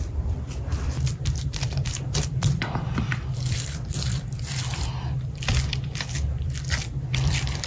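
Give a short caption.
Food-preparation handling sounds: many small clicks, light crunches and rustles as food and utensils are worked by hand.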